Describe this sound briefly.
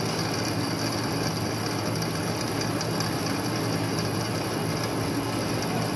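Wet multi-die wire-drawing machine running steadily, its motor and stepped capstans drawing steel wire through the dies, giving a continuous mechanical hum with a low drone.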